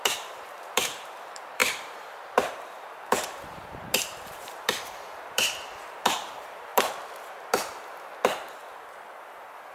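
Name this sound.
axe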